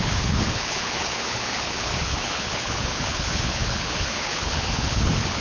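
Steady rushing of a nearby waterfall, an even hiss with no pauses. Low rumbles, like wind or handling on the microphone, come in briefly at the start and again near the end.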